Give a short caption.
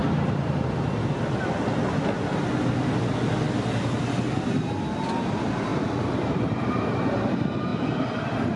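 Alstom Citadis 402 trams running past, a steady rumble with a low hum, and the electric traction drive's whine gliding up and down in pitch several times as the trams pull away and come in.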